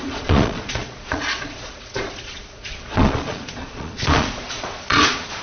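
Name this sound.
spatula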